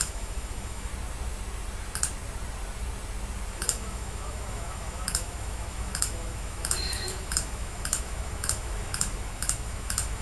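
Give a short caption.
Sharp clicks over a low steady hum.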